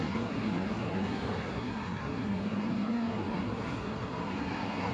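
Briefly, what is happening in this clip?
Roadside traffic noise: a steady rumble of road vehicles with a low, steady engine hum that comes and goes.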